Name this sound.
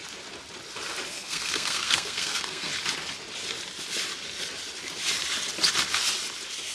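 rain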